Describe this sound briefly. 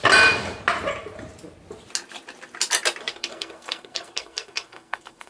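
Tool sounds as a sub-compact tractor's rear wheel is jacked up and taken off: first a run of rapid metallic clicks and clinks.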